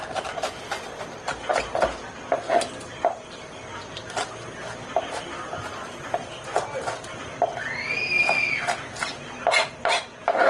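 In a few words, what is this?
knife chopping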